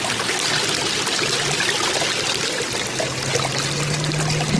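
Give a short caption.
Small creek running steadily: a constant rush of water over a shallow run, with scattered faint ticks.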